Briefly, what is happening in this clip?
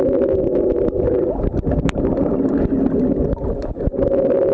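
Seascooter's electric motor and propeller running steadily underwater: a droning hum made of several steady tones over a low rumble, dipping briefly a few times, with scattered sharp clicks.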